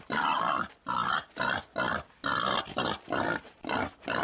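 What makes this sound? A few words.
wild boar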